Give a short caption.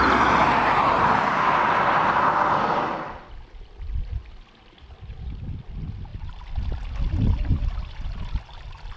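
Outdoor ambience with birds chirping.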